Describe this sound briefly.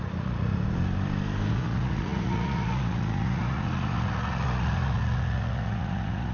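Benelli adventure motorcycle engine running at low revs as the bike is ridden slowly through a cone course, the throttle opening and easing off repeatedly, with a few brief drops in revs.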